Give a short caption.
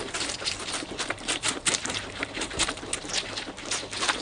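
Four guinea pigs biting and chewing a slice of watermelon: a dense, constant run of small crunching bites as they gnaw into the flesh.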